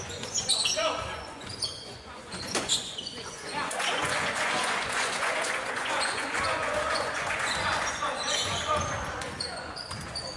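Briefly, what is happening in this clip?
Basketball game sounds in a gym: a ball bouncing on the hardwood court, sneakers squeaking and players and spectators calling out.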